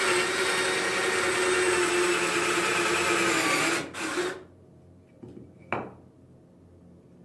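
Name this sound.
cordless drill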